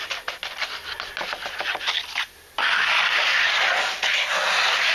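Notched trowel scraping wet tile adhesive across a plywood board. First comes a rapid run of short scraping strokes, then a brief pause, then one long, continuous scraping sweep.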